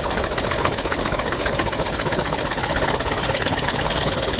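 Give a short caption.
Two English Electric Class 20 diesel locomotives pulling away under power, their engines running loud with a high whistle from the turbochargers rising slowly in pitch as they accelerate.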